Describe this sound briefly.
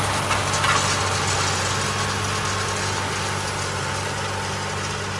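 Large tractor's diesel engine running steadily under load as it pulls a Lemken Rubin 10/600KUA disc harrow through stubble.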